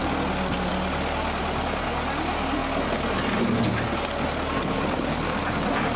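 Heavy loader engine running steadily as its bucket dumps boulders and dirt down the riverbank, with a slight swell about three and a half seconds in as the rocks slide.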